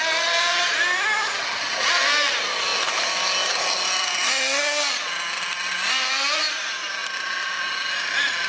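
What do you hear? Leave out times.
Small glow-fuel (nitro) engine of an RC monster truck running with a high-pitched buzz, revving up and down repeatedly as the truck drives.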